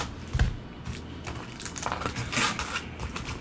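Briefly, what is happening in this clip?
Cardboard card boxes and card packs being handled with gloved hands: scattered taps, knocks and rustles.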